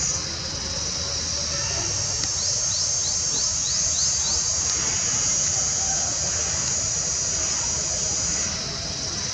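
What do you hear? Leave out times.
Steady, high-pitched chorus of insects droning in the forest canopy, dipping briefly a few times.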